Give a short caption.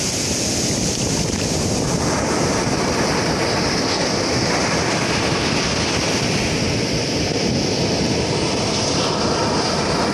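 Rough sea surf breaking on a sandy beach.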